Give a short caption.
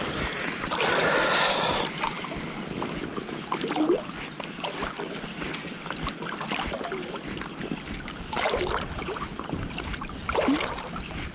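Lake water lapping and splashing around a float tube.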